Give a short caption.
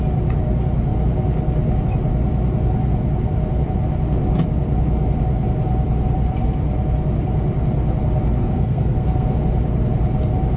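A semi truck's diesel engine and road noise heard from inside the cab at highway cruising speed: a steady low drone with a constant hum and hiss over it.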